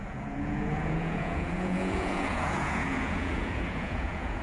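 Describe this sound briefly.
Road traffic: a steady rumble of passing vehicles.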